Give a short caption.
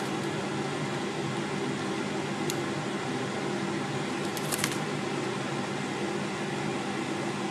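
Steady background hum with a few sharp crinkles and clicks as a snack in a plastic wrapper is handled and opened.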